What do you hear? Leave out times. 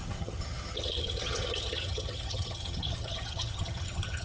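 Water trickling and dripping in a small bathroom, over a low steady hum.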